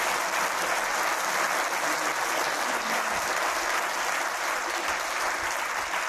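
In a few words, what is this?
audience applause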